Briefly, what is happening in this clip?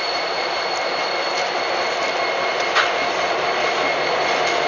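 Norfolk Southern track geometry train, led by a Union Pacific SD70ACe diesel locomotive, rolling slowly past with its steel wheels running on the rails.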